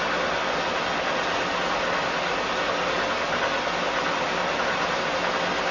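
A steady, even hiss with a faint low hum underneath, no distinct events and no change in level.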